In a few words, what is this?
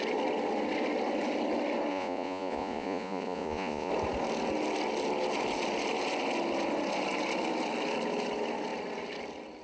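aircraft engine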